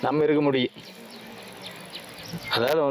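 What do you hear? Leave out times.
A man speaking in short phrases, with a faint steady buzz of insects behind the pauses.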